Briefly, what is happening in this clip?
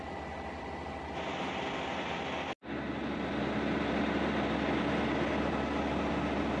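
Steady industrial machinery drone with a low hum and a hiss over it.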